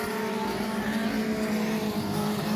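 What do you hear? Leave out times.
Mini stock race car's four-cylinder engine running at a steady pitch as it laps the dirt oval, the note barely rising or falling.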